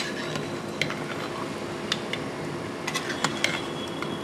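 Irregular sharp clicks and light metallic ticks, about eight in all and unevenly spaced, over a steady hum, around a pot of keema balls simmering in mutton gravy.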